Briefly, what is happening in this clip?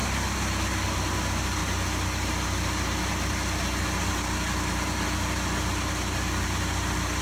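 Van's RV-10 light aircraft's piston engine and propeller droning steadily, heard inside the cockpit.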